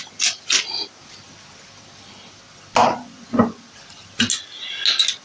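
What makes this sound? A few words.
pepper grinder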